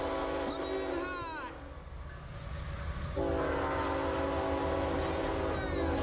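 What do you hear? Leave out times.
Norfolk Southern GE ET44AC locomotive's multi-note air horn sounding for a grade crossing.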